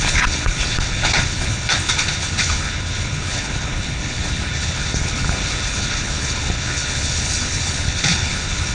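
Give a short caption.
Steady low drone and hiss in a fishing boat's fish room.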